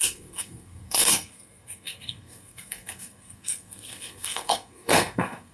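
Small cosmetic packaging being handled: light taps and rustles, with sharper clicks or knocks, the loudest a little under one and a half seconds in and again about five seconds in.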